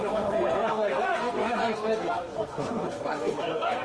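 Several people's voices talking and calling out over one another, the words not clear.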